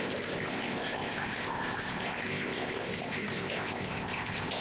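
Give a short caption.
Steady babbling of running water, dense with small splashy clicks, with faint steady low tones beneath.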